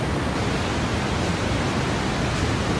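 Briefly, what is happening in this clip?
The Horseshoe Falls at Niagara, heard close up: a steady, loud rush of falling water that never lets up.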